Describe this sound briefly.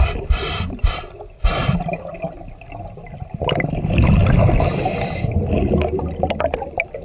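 Scuba diver breathing through a regulator underwater, heard through the camera housing.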